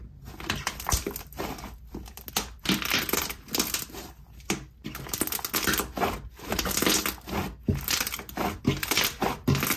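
Inflated jelly slime squeezed between the hands, giving off crisp bubble pops in dense crackling bursts, one per squeeze, with short pauses between.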